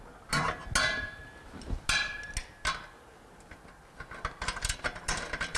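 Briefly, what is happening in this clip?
Socket ratchet and wrench on a steel nut and bolt of a pump's sheet-metal coupler guard bracket as the nut is tightened: a few separate metallic clinks that ring briefly.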